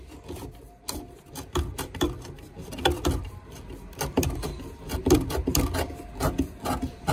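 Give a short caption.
Hand scraping and rubbing on a hard surface.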